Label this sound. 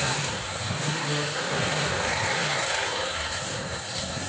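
motor scooter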